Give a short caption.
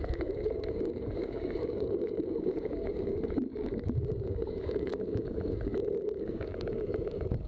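Underwater sound picked up by a camera held below the surface: a steady muffled rumble of moving water, with bubbling from swimmers' strokes and snorkels.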